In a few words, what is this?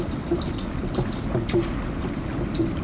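water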